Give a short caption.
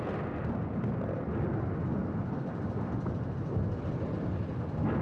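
Bombs exploding in an aerial bombardment.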